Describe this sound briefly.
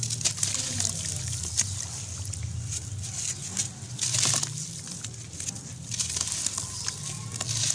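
Wet slabs of charcoal ash crushed and crumbled by hand in a tub of water: a run of soft crunches and squelches with water sloshing.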